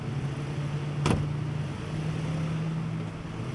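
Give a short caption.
Ford F-150 pickup engine running at low revs under load during a tow-strap pull out of soft sand, its pitch rising and falling a couple of times.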